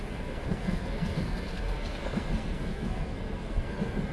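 Steady low rumbling background noise with a faint hum and scattered soft low knocks, like the ride of a train or vehicle, continuing under the narration.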